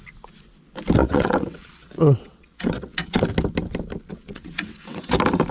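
Knocks, taps and rustles of a small just-caught fish being handled and unhooked on a plastic kayak. About one and a half seconds in there is a short falling grunt-like sound.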